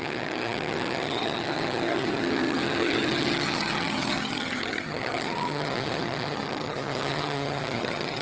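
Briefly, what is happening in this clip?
Several racing kart engines running together on the circuit.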